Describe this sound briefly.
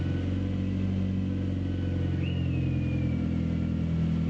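Nissan 240SX S14's engine idling steadily just after being started, with voices talking over it in places.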